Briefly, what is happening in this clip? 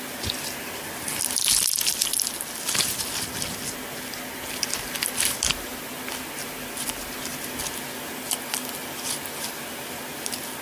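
Clear borax slime worked by hand close to a microphone: first a string of sharp, sticky clicks and pops as it is tapped on a glass tabletop.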